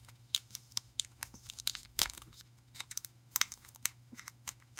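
Pink glitter slime being pulled and stretched by hand out of a clear plastic bag: irregular sharp crackles and clicks, several a second, some much louder than others.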